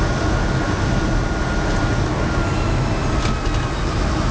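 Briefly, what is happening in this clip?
Inside a Reva G-Wiz electric car on the move: a loud, steady low rumble of road and tyre noise.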